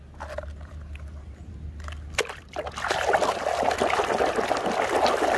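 Water sloshing and trickling as a muddy toy vehicle is rinsed in a plastic basin. It starts with a few light knocks, and the water grows louder and denser about two and a half seconds in.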